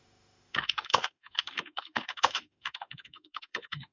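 Typing on a computer keyboard: a quick run of keystrokes starts just under a second in and thins out toward the end.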